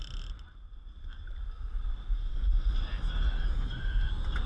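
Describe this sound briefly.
Wind buffeting the microphone, a low rumble.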